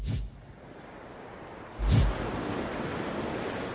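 Two short, deep booms, the first about a quarter second in and the second about two seconds in, over a steady rush of ocean surf.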